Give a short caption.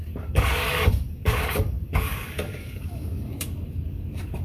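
QuickJack 5000 portable scissor lift lowering a car.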